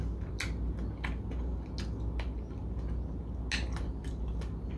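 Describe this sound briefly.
A man chewing a strawberry with his mouth close to the microphone: faint, irregular wet clicks and smacks of the mouth, over a low steady hum.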